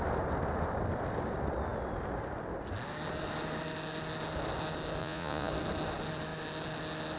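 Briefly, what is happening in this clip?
Air rushing over an RC plane's onboard camera.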